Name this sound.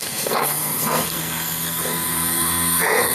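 dog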